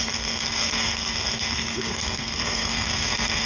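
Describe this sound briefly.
Dual-shield (gas-shielded flux-cored) wire welding arc running.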